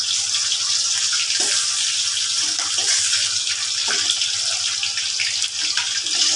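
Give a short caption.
Hot oil sizzling steadily in a wok as fried bhetki fish bones are lifted out with a steel spatula, with a few light scrapes of the spatula on the metal.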